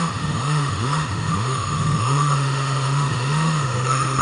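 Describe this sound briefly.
Jet ski engine running over choppy water, its pitch stepping up and down again and again as the throttle and load change, over a steady rush of water and wind noise.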